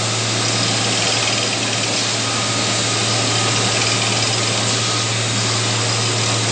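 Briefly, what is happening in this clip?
Diesel engine of a Plasser 09-32 CSM tamping machine running steadily: a constant low hum with broad mechanical noise over it.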